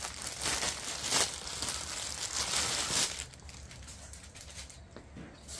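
Plastic bag crinkling as a new lawn-tractor air filter is unwrapped, for about three and a half seconds, then only a few soft handling clicks.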